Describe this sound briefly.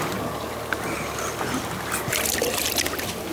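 Water lapping and splashing around a small fishing boat drifting at sea.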